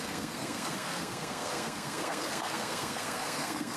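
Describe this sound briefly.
Sea waves breaking and washing over coastal rocks.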